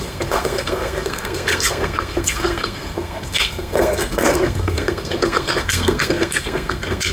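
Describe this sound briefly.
Wooden chopsticks clicking and scraping against a ceramic bowl in quick, irregular clicks, mixed with close-up eating sounds.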